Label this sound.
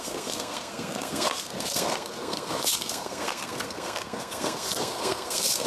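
frost eating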